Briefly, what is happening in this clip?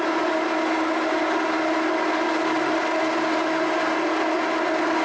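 Large ferry's engines running with a loud, steady droning hum held at one pitch.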